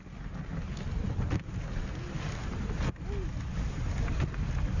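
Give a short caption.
Dog sled gliding over a packed snow trail: the runners hiss and rattle on the snow while wind buffets the microphone in a steady low rumble.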